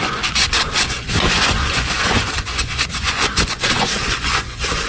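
Shop towel rubbed and crumpled over an oil filter and engine parts, an irregular scratchy rustling with small ticks and one sharper tap about one and a half seconds in.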